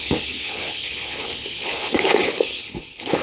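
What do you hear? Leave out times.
A hand tossing and mixing spice-coated sun-dried radish strips in a steel bowl: rustling.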